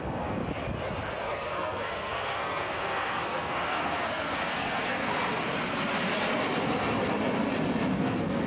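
Fighter jet engine roar from an aircraft flying past overhead, a steady rushing noise that grows a little louder near the end, mixed with crowd voices.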